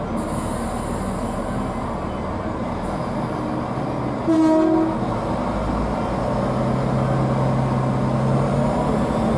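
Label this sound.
diesel train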